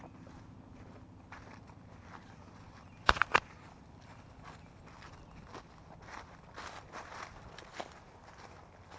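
Footsteps walking through brush outdoors, soft irregular crackles underfoot. Three sharp cracks come close together about three seconds in, and a busier patch of crackling follows a few seconds later.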